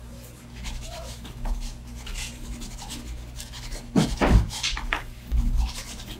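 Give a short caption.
Caran d'Ache Neocolor II water-soluble wax pastels scribbling on paper: faint, irregular scratchy strokes.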